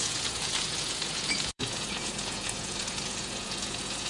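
Meat sizzling on a hot tabletop barbecue grill plate: a steady hiss with small crackling pops, broken by a momentary dropout nearly two seconds in.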